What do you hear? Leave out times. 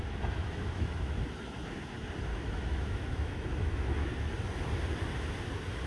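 Heavy surf pounding the shore, swelling and easing as the waves break, over a low rumble of strong wind buffeting the microphone. The sea is running high ahead of an approaching typhoon.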